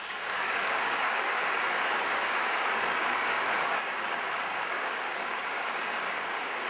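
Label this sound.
applause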